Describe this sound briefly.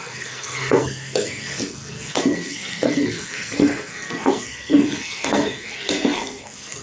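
Chicken pieces and onions sizzling in oil in a steel pot while a spatula stirs them, clicking and scraping against the pot's sides and base.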